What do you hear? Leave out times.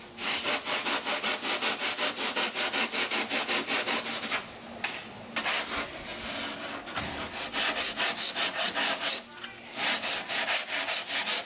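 Hand-shaping cured polyurethane foam on a fiberglass engine cowl.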